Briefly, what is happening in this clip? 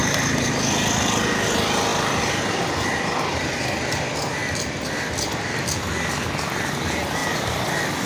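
City street ambience: road traffic and people talking nearby.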